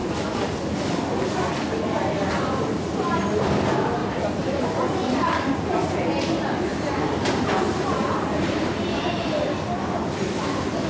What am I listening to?
People are shopping in a supermarket. You hear plastic bags, the beeping of the cash register, people talking, someone is handling boxes.
Recorded in Köniz, Switzerland at a Migros.